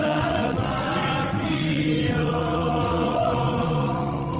The small pub in the historic center of Zadar was crowded with people singing and celebrating the Independence Day of Croatia.
Zadar, Croatia